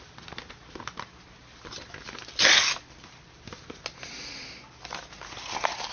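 A sheet of printed paper being handled, torn and crumpled by hand, with one loud tear about two and a half seconds in. Near the end comes denser crinkling as the paper is pushed into the mouth.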